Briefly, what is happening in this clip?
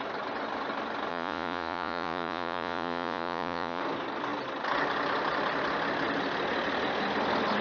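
Class 121 diesel railcar running as it rolls slowly along a station platform, heard from on board.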